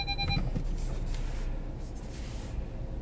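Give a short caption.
Car parking-sensor warning beeps.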